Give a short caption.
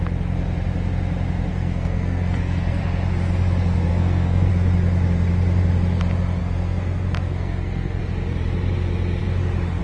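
Chevrolet Camaro Z/28's 7.0-litre LS7 V8 idling steadily, heard from inside the cabin, with the air-conditioning blowing and a few faint clicks.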